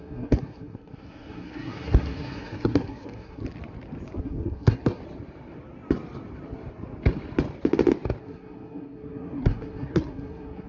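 Fireworks display: a dozen or more sharp bangs of shells bursting at irregular intervals, with a brief hiss about one and a half to two and a half seconds in and a quick cluster of bangs around eight to nine seconds.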